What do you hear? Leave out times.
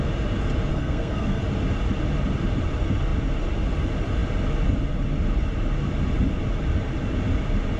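Steady rumble inside the cockpit of an Embraer Phenom 300E light jet on a slow taxi: its twin turbofan engines at idle and the wheels rolling over the runway surface.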